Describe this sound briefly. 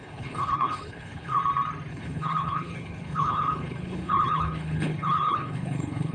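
Small pickup truck engine running.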